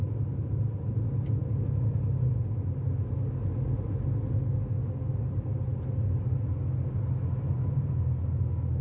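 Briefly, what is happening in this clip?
Engine and road noise heard from inside a moving vehicle's cab at freeway speed: a steady low drone with a faint steady hum above it.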